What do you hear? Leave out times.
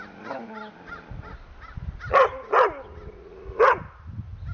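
Rough collies barking in bursts of two to four loud barks, with short pauses between the bursts.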